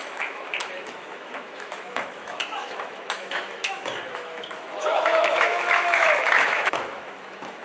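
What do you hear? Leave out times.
Table tennis rallies: the plastic ball clicks off rackets and the table in quick exchanges.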